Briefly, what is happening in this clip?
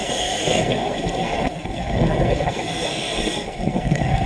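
Scuba regulator breathing underwater.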